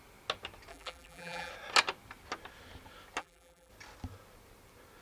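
A few sharp clicks and taps at irregular intervals, the loudest about two seconds in.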